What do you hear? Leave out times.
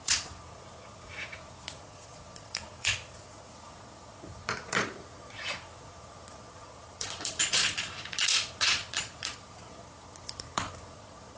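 Plastic K'nex pieces being snapped together and handled: scattered sharp clicks and light rattles as rods are pushed into connectors.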